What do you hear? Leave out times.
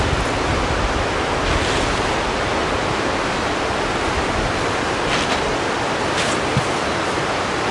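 Steady, even rushing background noise, with a few brief crackles of a blue plastic tarp being spread and smoothed on the ground.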